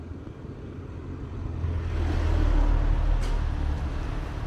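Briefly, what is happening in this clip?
A motor vehicle driving past on the street.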